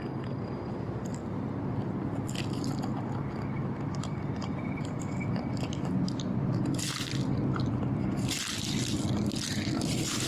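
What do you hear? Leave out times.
Dry leaf litter and loose soil rustling and crackling in short, irregular bursts as a lesser Japanese mole digs and pushes into the ground.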